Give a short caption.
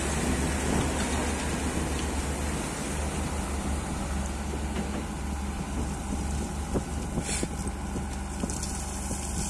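Heavy diesel machinery running steadily: a Caterpillar 120H motor grader's engine close by and a backhoe loader working.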